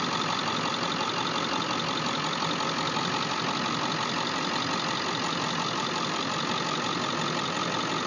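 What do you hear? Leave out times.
Ford 7.3L Power Stroke turbo-diesel V8 idling steadily.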